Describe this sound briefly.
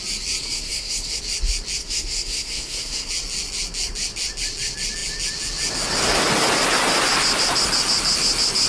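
Cicadas buzzing in a dense, steady chorus.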